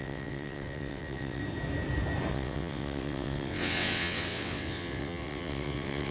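Z 50000 Francilien electric train moving past in an underground station: a steady low rumble with a thin motor whine. About four seconds in, a loud hiss breaks out and fades over a second or so.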